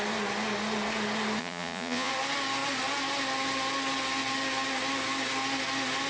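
Countertop blender motor running steadily while blending frozen chopped kale, ginger and water into juice; its pitch steps up about two seconds in and then holds steady.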